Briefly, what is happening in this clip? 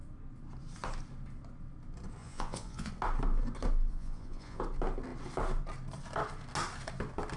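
Hands opening a Leaf Superlative hockey card box: scattered taps, scrapes and light crinkles of wrap and cardboard as the seal is cut and the lid is lifted off.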